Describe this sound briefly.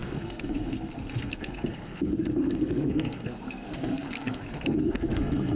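A scuba diver's regulator breathing underwater.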